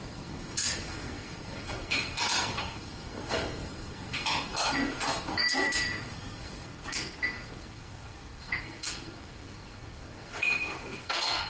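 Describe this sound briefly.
Metal hand tools (wrench and socket) clinking and knocking against metal at irregular intervals while bolts are being fitted, a few strikes ringing briefly.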